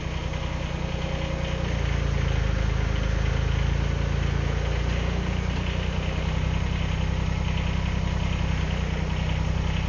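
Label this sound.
tractor engine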